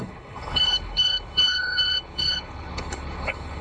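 School bus engine cranking and catching about half a second in, then running at idle, while the dashboard chime sounds a run of five high beeps in the first few seconds.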